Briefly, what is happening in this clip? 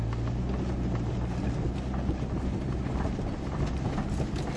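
1989 Jeep Cherokee's engine, heard inside the cabin, running at low speed under load, its pitch rising and falling with the throttle. Frequent short knocks and rattles come through as the Jeep crawls over rocks in a shallow creek bed.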